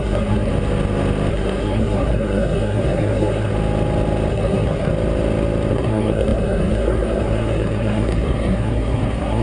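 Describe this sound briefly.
Ural Gear Up sidecar motorcycle's air-cooled flat-twin engine running steadily at cruising speed, with wind and road noise at highway speed.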